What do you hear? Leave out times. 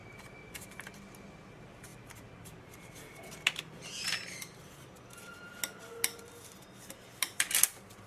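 Heavier-weight paper being folded and creased by hand.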